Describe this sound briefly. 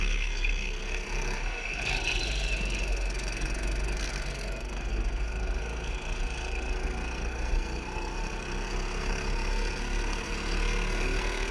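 A go-kart running at speed round a track, its motor note rising and falling as it accelerates and slows for corners.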